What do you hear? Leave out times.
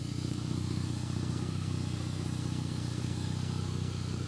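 Toyota 3S-GTE turbocharged 2.0-litre four-cylinder engine idling steadily, running on its first start after about two years parked.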